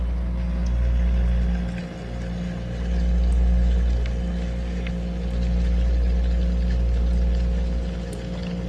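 Steady low electrical hum of a humidifier running inside a frost-packed freezer compartment, under a low rumble that swells and fades every couple of seconds, with a few faint ticks.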